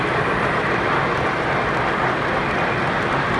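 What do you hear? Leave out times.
Three-rail O-gauge model trains rolling along the track: a steady whirring rush of wheels and motors with a few faint clicks.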